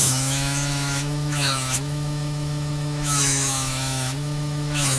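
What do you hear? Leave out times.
Bench grinder with a sewn cloth buffing wheel running with a steady motor hum, while steel pliers are pressed against the spinning buff to polish them, giving repeated short bursts of hissing. The hum sags briefly in pitch several times.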